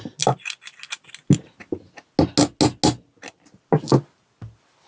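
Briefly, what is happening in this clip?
Light metallic clicks and scrapes of a T-handle socket wrench working the screws on an old Dacia alternator's aluminium end frame.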